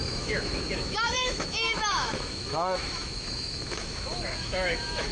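Girls' voices calling and cheering at a distance across a softball field, high-pitched and rising, over a steady high thin trill. A couple of faint clicks sound in the middle.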